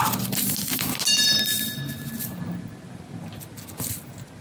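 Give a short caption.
A paper yeast packet crinkling and rustling in the hands, with faint scattered ticks and patter as dry yeast is shaken into a plastic measuring spoon and tipped into a steel bowl of water.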